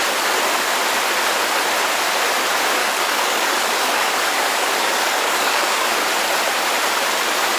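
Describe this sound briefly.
River stream running: a steady, unchanging rush of flowing water, with little deep rumble.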